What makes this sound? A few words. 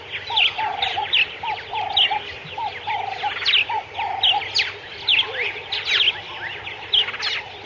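chirping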